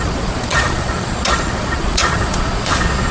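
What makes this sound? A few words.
clicks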